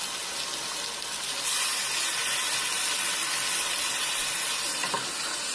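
Tomato, chilli and herb masala sizzling in a metal pot as a liquid is poured in, a steady hiss that grows brighter about one and a half seconds in. A couple of light knocks come near the end.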